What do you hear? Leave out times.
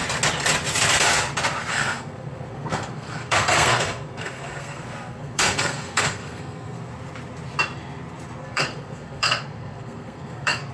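A utensil scraping and knocking against a metal skillet as food is scraped out of it into a bowl.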